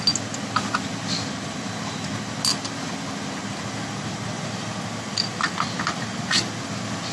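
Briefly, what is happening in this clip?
Scattered light metallic clicks and clinks as the starter motor's Bendix drive pinion and shaft are handled and fitted together.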